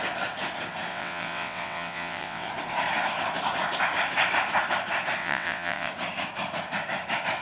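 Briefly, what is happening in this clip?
Two narrow-gauge steam locomotives, a K-37 and a K-36 Mikado double-heading, working hard upgrade.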